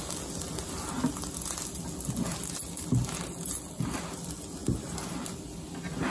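A grilled sandwich frying faintly in butter in a non-stick pan, with several soft taps and scrapes as a nylon slotted spatula presses and nudges it.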